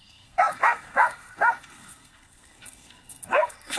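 A dog barking in play: four quick barks in the first couple of seconds, then two more near the end.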